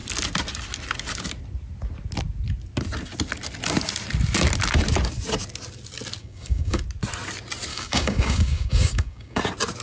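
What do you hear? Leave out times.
Packing tape being torn off a cardboard shipping box and its flaps pulled open: faint, irregular tearing and scratchy cardboard rustling with a few louder rips.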